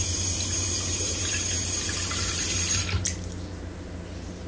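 Tap water running in a steady stream into a porcelain vessel sink whose push-button drain is closed, filling the basin to test the drain for water tightness. About three seconds in the tap is shut off and the stream stops suddenly, leaving a few last drips.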